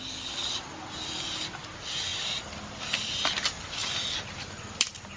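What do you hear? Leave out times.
Dry twigs and sticks cracking and clattering as they are snapped and laid between the fire stones, five sharp snaps spread through, over a steady background of a repeating animal call.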